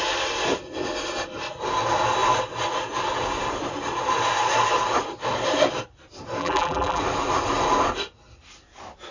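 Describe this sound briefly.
Flat hand file scraping back and forth inside a slot cut through a wooden canoe yoke, enlarging and smoothing the slot.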